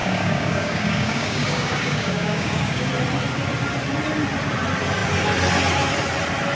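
Steady street traffic noise: motorcycles and cars running past, with a constant engine hum.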